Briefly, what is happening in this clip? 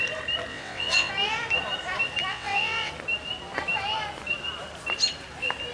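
Frogs calling from a pond.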